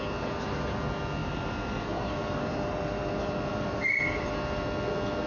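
Stationary Tangara electric train set humming steadily at the platform, its onboard electrical equipment giving a hum of several steady tones. A single short, high beep cuts in about three and a half seconds in.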